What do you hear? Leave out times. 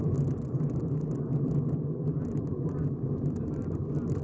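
Subaru rally car at speed on a gravel stage, heard from inside the cabin: a steady engine and drivetrain drone with constant crackling of gravel against the underbody and wheel arches.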